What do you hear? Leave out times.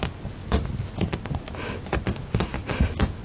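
Bengal cat rolling and rubbing on carpet in catnip, making soft scuffing and rustling noises.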